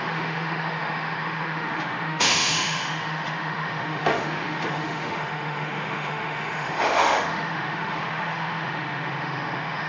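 Utility boom truck's diesel engine running steadily while its crane works to lift a concrete pad, with a sharp hiss of released air about two and a half seconds in and a shorter, duller burst of noise a little past the middle.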